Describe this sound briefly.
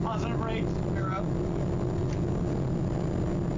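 Simulated Boeing 777 engine and runway noise on the takeoff roll and climb-out: a loud, steady low rumble with a thin, steady high whine over it.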